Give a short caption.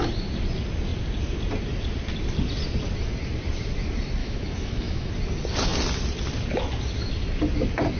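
Steady high-pitched drone of insects.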